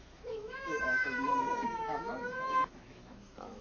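A high-pitched wailing cry, held for about two seconds, sliding slightly down in pitch and cutting off abruptly, over low murmuring voices.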